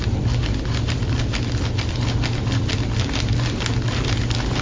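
Handheld massage roller stick with green balls being pushed back and forth over bare skin on a man's back, giving a quick irregular run of small clicks and crinkles over a steady low hum.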